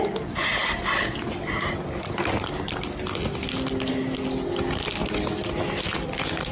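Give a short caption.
Paper burger wrapper crinkling and rustling as hands unfold and peel it back from the burger, in scattered crackles.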